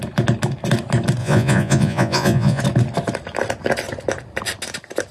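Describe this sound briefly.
Metal hand whisk stirring thick milk pudding in a stainless steel pot, its wires knocking and scraping against the pot in quick, uneven clicks.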